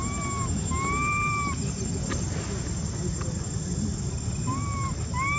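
Baby long-tailed macaque crying with short, arched, plaintive coo calls: a pair near the start and another pair near the end. These are the calls of an infant separated from its mother. A steady, high-pitched insect drone runs underneath.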